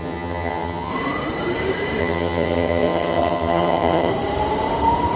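London Underground tube train accelerating out of the platform, its traction motor whine rising steadily in pitch over the rumble of wheels on rail. The sound grows louder as it speeds up.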